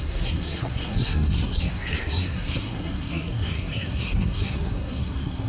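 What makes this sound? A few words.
bird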